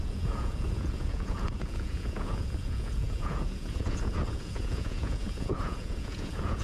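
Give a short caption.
Commencal Meta HT hardtail mountain bike riding down a dirt trail: a steady rush and rumble of wind on the camera's microphone, mixed with the bike's mechanical rattling over the rough ground.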